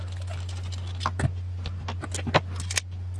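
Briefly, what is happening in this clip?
Small clicks and taps of a hand screwdriver and hard plastic parts as small screws are backed out and driven in, fixing plastic rotopack cans to an RC crawler's plastic roof rack.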